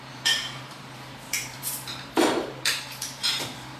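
Metal spoons clinking and scraping against ceramic plates and bowls during a meal, several short clinks with a heavier knock on the table about two and a half seconds in, over a steady low hum.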